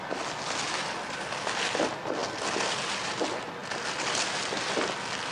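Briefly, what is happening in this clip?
Protective cap film being peeled off a sheet of gold chrome vinyl wrap film: a steady crackling peel with many sharp snaps.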